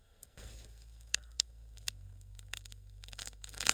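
Jerusalem artichoke roots and stems snapping and tearing as the plant is pulled out of the soil by hand: a few sharp cracks through the middle, then a louder burst of ripping and crumbling soil near the end as the clump comes partly free.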